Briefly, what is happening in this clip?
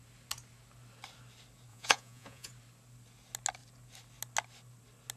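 Computer keyboard keystrokes, scattered and irregular.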